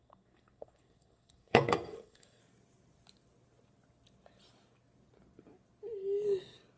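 An aluminium soda can set down on a wooden table with a single sharp knock about one and a half seconds in, after a few faint mouth clicks from drinking. Near the end a short, wobbling vocal sound from the boy.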